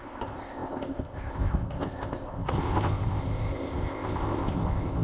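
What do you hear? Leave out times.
Wind buffeting the microphone on a fat-tyre mountain bike riding over slickrock, with tyre rumble on the rock and scattered clicks and rattles from the bike.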